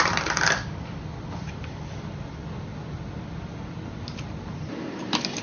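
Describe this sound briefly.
Metal spoon scooping yogurt from a plastic tub and tapping against a stainless steel mixing bowl: scattered clicks and knocks over a steady low hum.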